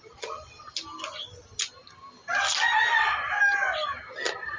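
A rooster crows for about a second and a half, starting about halfway through; it is the loudest sound. Behind it come short crisp crunches of a raw cucumber being chewed.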